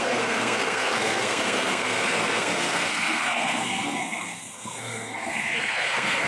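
Racing kart running on track, its engine noise mixed with a steady rush of noise; the sound drops briefly about two-thirds of the way through, then picks up again.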